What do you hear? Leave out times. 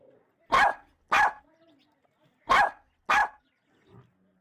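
A dog barking.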